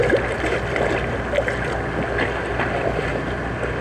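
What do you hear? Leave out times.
Swimming-pool water lapping and sloshing close by, with small scattered splashes from a swimmer's strokes, over a steady low hum.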